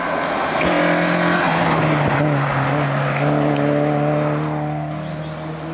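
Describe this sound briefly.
Historic rally car engine at full throttle on a tarmac stage, revving hard with the pitch climbing and dropping at each gear change.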